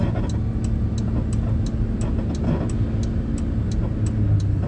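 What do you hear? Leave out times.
Engine and road noise of a Chrysler sedan heard from inside the cabin while it is being driven uphill under throttle.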